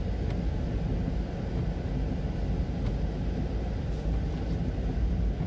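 Steady low rumble of a moving vehicle, engine and road noise heard from inside the cab while driving.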